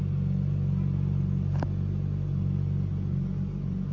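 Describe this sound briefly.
Suzuki GSX-S1000GT motorcycle's inline-four engine idling steadily, with an even low exhaust note.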